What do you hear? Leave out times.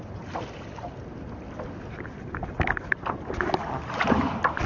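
Sea water splashing and sloshing around a camera held at the surface.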